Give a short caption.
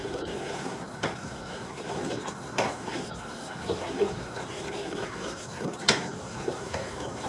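Water running from a kitchen tap into the sink, with dishes and pans clinking now and then as they are washed.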